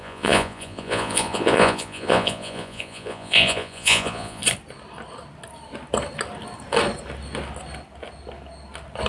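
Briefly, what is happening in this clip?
A person chewing and crunching a mouthful of food close to a clip-on microphone: irregular crunches and mouth clicks.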